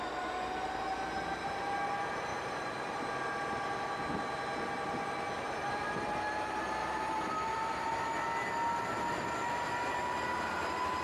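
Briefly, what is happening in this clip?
Class 57 diesel locomotive's EMD two-stroke engine under power as it pulls a train away from a standstill, a strong whine rising slowly in pitch over a rumble.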